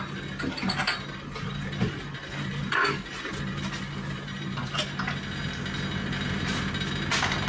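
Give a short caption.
Metal tooling being handled at a milling-drilling machine's spindle: a collet holder with an end mill and a drill chuck clinking, clicking and knocking irregularly, with a few sharper knocks. A steady low hum runs underneath.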